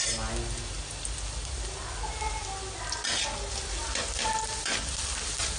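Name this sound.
frying garlic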